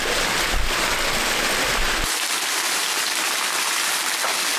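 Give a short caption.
Waterfall pouring and splashing: a steady rushing hiss of falling water.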